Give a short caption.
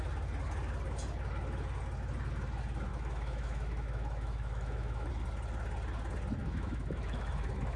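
International 454 tractor's engine running steadily at low revs as it reverses with a heavy load on its front loader.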